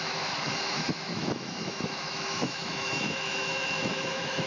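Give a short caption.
Airbus A320 jet engines running at taxi power as the airliner taxis in toward the gate: a steady jet whine with a high, held tone over a broad rush. It grows slightly louder as the aircraft comes closer.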